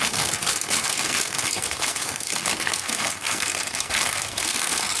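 Crinkling of a metallised plastic snack packet as fingers rummage among the ring snacks inside: a dense, unbroken run of rustles and small crackles.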